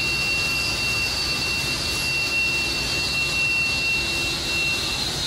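Steady high-pitched whine over a faint low hum from a DC-powered roll manipulator as it is moved across the floor, cutting off about four and a half seconds in.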